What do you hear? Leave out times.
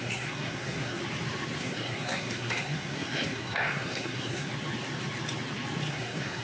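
A man slurping cold noodles (naengmyeon) from a steel bowl.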